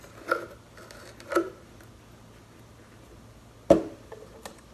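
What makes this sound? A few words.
handling noise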